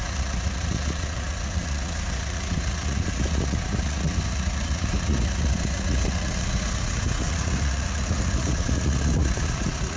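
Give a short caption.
Diesel engine of a Case backhoe loader running steadily at low revs while it carries a trench shoring box slung from its front bucket.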